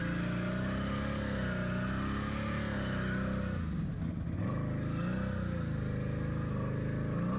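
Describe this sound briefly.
ATV engine held at high revs as the quad churns through a flooded mud hole, the pitch wavering up and down with the throttle.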